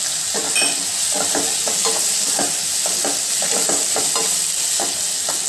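Sliced tomatoes and onions frying in butter and oil in a nonstick wok, sizzling with a steady hiss, while a wooden spatula stirs them with a run of short, irregular scraping knocks, a few a second.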